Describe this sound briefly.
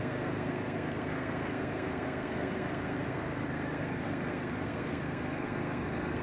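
ATV engine running steadily under way.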